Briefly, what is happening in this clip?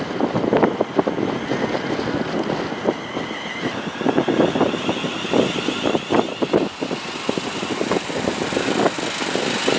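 ScotRail electric multiple unit passing through the station, its wheels clicking steadily over rail joints.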